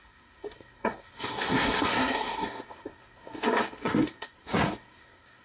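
Handling noise: a rustle of things being shifted about one and a half seconds in, then several sharp knocks and clunks of hard objects being moved, the loudest just after four and a half seconds in.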